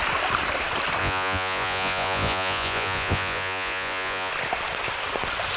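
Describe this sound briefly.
Kamuiwakka hot-spring stream rushing steadily over rocks, with a few short clicks and knocks here and there.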